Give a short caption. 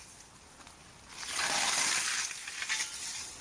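Cradle scythe cutting ripe standing wheat.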